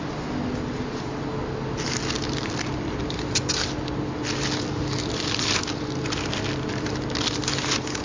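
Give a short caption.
Steady hum of running machinery with a few fixed tones, and scattered brief rustles and clacks of things being handled, in small flurries.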